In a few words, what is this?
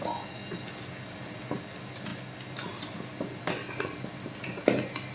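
plastic container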